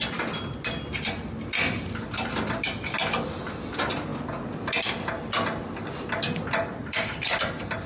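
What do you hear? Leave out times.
Hand ratchet clicking in short, uneven runs as loose bolts on a steel car rotisserie's mounting arms are tightened, with a few louder metal clicks among them.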